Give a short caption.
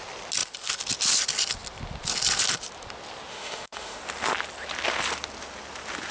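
A Beta 300RR two-stroke enduro motorcycle rides past close by.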